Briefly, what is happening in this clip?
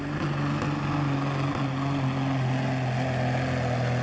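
Semi truck's diesel engine at full throttle, hauling a weight-transfer sled, with black smoke from the stacks.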